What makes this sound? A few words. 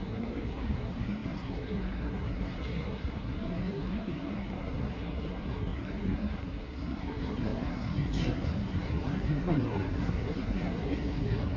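jet aircraft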